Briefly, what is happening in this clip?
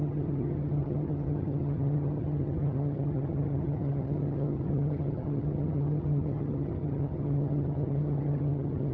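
Long metro escalator running downward: a steady low rumble and hum of its machinery and steps, without a break.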